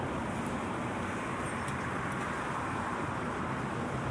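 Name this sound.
traffic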